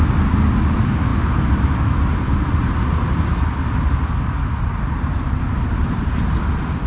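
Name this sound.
engine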